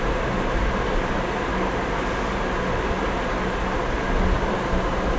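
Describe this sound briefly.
Steady background noise: a low hum with a hiss over it, unchanging and with no distinct events.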